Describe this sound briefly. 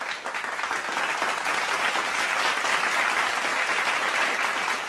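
Applause.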